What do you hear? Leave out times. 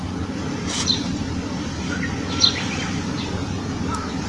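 Small birds chirping now and then in short, high notes over a steady low background hum.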